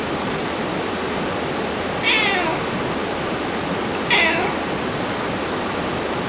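A domestic cat meowing three times, about two seconds apart, each meow short and falling in pitch.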